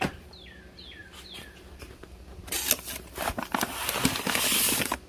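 Firework packaging being handled: rustling and crinkling with scattered clicks, loudest in the second half. In the first two seconds a bird chirps four or five short falling notes in the background.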